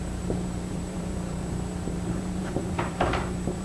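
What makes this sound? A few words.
whiteboard marker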